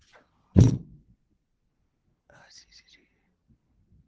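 A short spoken "uh" about a second in, with a knock-like onset, then a brief faint breathy, whisper-like sound in the second half.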